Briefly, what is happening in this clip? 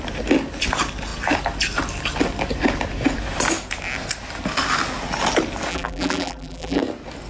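Hard frozen ice being chewed and crunched between the teeth: a rapid, irregular run of sharp cracks and crunches.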